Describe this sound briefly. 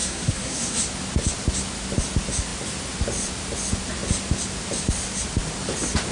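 Dry-erase marker writing on a whiteboard: irregular short squeaks and light taps of the tip against the board as letters are drawn, over a steady low hum.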